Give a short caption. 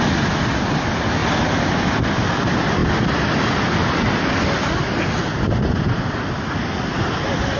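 Loud, steady rush of water.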